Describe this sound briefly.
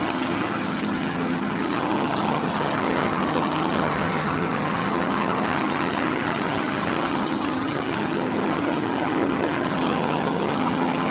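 EGO Power+ 56V cordless electric lawn mower running steadily as it is pushed through grass, cutting: an even motor-and-blade hum over the rush of the blade in the grass.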